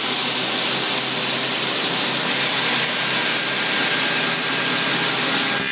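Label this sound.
table saw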